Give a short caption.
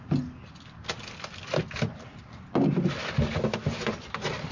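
Cardboard box being opened and a roof vent fan lifted out of its packing: irregular rustling and scraping of cardboard flaps and packing sheets, with occasional knocks.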